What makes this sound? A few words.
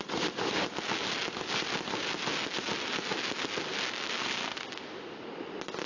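fireworks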